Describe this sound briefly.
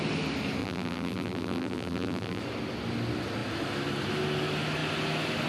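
Street background noise with a motor vehicle's engine running.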